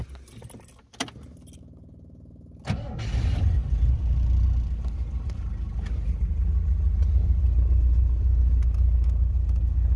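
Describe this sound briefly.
Keys jangling and a few clicks.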